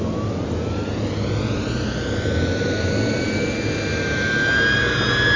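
Electric motor and propeller of an E-flite 1.2 m P-51D Mustang foam RC warbird whining in flight. The pitch glides up, then holds steady and grows louder near the end as the plane comes past, over a steady low rumble.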